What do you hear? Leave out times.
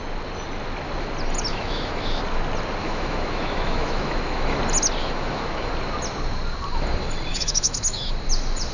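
Outdoor nature ambience: insects keep up a steady high-pitched drone while birds give many short, quick chirps and a few brief whistles, over a soft hiss.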